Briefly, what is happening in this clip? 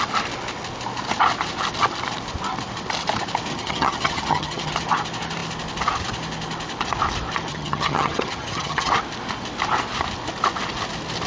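A Doberman snapping its jaws at a lawn sprinkler's water spray: a string of irregular clicks and snaps over the steady hiss of the spray.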